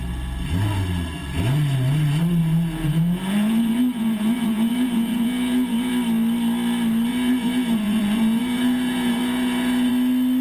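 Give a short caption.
A VW Polo rallycross car's engine, heard from inside the cockpit.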